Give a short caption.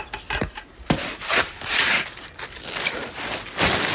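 Compact snow shovel scraping and chopping into packed snow, mixed with the crunch of snowshoe steps.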